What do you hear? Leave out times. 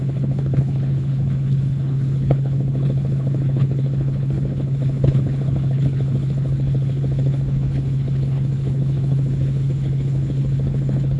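Helicopter in steady flight: a loud, steady drone of engine and rotor, with one strong low hum that does not change.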